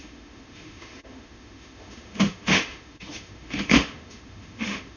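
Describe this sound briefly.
Scissors slitting the packing tape on a cardboard shipping box, with a few sharp tearing and scraping cracks.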